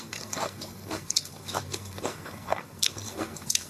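Close-miked eating of whole garlic bulbs: a steady run of short, crisp chewing crunches, two or three a second.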